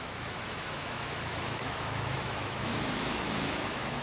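A motor vehicle's engine hum swelling and then easing, over steady outdoor background hiss.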